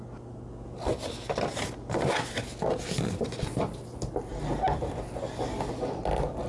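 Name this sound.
paper folding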